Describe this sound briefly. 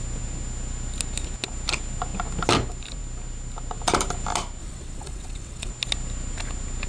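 Small plastic toys handled on a table.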